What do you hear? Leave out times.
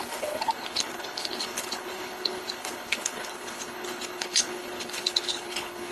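Masking tape being peeled off a spray-painted plastic airsoft gun, with newspaper crinkling under the hands: irregular crackles and sharp clicks, some in quick clusters.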